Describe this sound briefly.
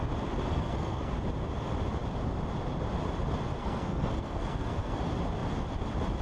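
Wind rushing over the microphone of a rider-mounted camera at road speed on a Can-Am Spyder RS-S three-wheeled motorcycle, mixed with the steady running of its V-twin engine. The sound stays loud and even, with no shifts or revving.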